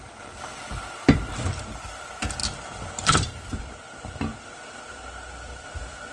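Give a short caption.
Wooden spoon stirring a stainless steel pot of whipping cream with melting caramel, knocking sharply against the pot a handful of times, over a steady hiss.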